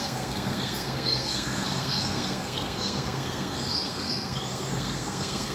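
Small cage birds chirping faintly: scattered short, high chirps over a steady low hum.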